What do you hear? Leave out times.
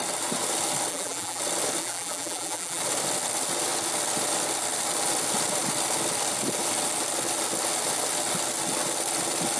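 Singer 20U industrial zig-zag sewing machine running at speed, stitching freehand embroidery.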